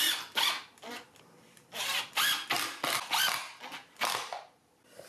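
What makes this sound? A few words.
drill press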